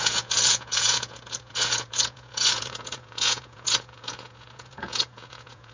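High-voltage arc from two flyback transformers in series, crackling and sputtering in irregular bursts over a steady low hum; the bursts thin out in the second half.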